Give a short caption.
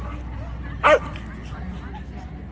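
A dog giving short, high yips, about ten in all: some single, some in quick runs of two or three.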